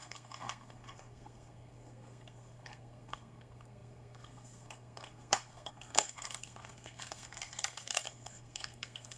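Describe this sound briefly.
Clear plastic bag crinkling and rustling as hands handle hard plastic toy accessories inside it, with scattered light clicks of plastic pieces.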